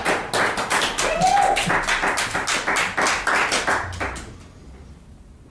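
A small audience applauding with scattered hand claps, with a short cheer about a second in; the clapping thins out and stops near the end.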